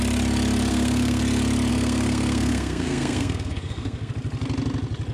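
ATV engine held at high, steady revs, then dropping to a lumpy, pulsing idle about two and a half seconds in. The quad is straining in mud while its clutch overheats, which the riders notice as a hot-clutch smell.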